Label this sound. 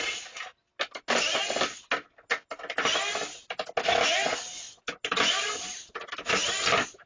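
electric screwdriver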